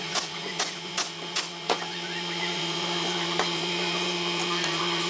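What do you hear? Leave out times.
Pneumatic brad nailer firing nails into walnut strips on an MDF panel.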